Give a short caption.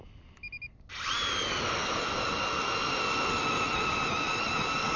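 StrikeMaster Lithium cordless electric ice auger drilling through lake ice.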